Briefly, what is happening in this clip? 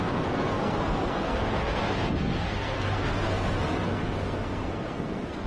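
Ocean surf washing in over the shallow sand, a steady rush of water with wind buffeting the microphone.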